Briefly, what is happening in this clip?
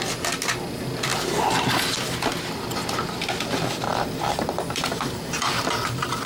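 Razor blade cutting and prying at melted plastic rivet studs on a toy RC car's plastic body and bumper: irregular small clicks and scrapes of blade on plastic, with a few louder snaps.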